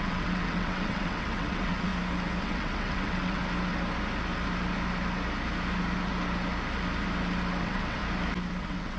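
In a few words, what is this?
lathe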